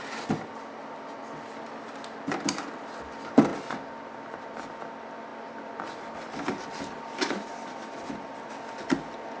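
A cardboard box being handled and turned by gloved hands: a scattering of short knocks and rustles, the loudest two about two and a half and three and a half seconds in, over a faint steady hum.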